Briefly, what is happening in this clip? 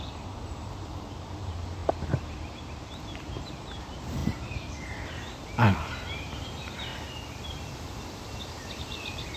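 Riverside woodland ambience: songbirds chirping here and there over a steady background noise.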